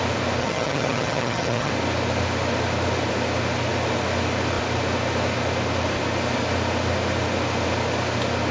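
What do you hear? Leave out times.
Steady low mechanical hum with an even hiss, unchanging throughout.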